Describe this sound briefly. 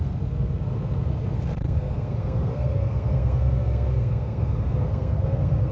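Inside a moving city shuttle bus: steady low engine and road rumble.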